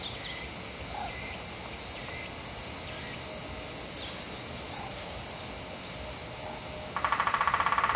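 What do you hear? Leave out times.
Steady, high-pitched shrilling of autumn crickets and other insects, with faint small bird chirps.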